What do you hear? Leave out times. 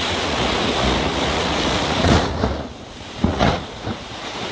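Aerial firework shells bursting overhead: about ten sharp booms at uneven intervals, some in quick pairs, over a continuous rushing noise.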